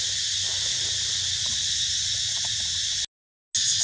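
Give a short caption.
Dense chorus of insects buzzing, shrill and high-pitched with a rapid pulsing texture, holding steady.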